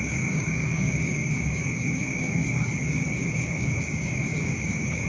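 Steady background room tone of the voice-over recording: a constant high-pitched drone made of several fixed pitches, with faint low noise beneath and no other events.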